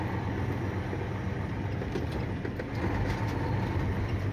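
Medium-duty truck driving on a rough dirt track, heard from inside the cab: a steady low engine drone, with a few brief knocks and rattles over the bumps.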